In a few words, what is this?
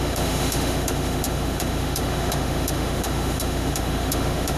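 car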